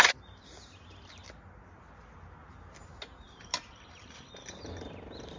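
Floor jack being worked to let the car down: a brief loud clatter at the start, a few light clicks about two and a half to three and a half seconds in, then a steady low drone from about four seconds in.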